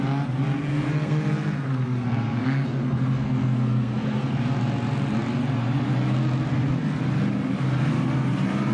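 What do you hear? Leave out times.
Several dirt-track stockcar engines revving hard as the pack laps the oval, the pitch of each engine rising and falling with the throttle, overlapping in one continuous loud din.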